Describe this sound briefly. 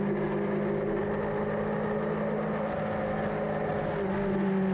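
Yamaha XJ900N's air-cooled inline-four engine running hard on track. It holds steady revs for stretches, and the pitch steps up and down several times as the rider works through the gears.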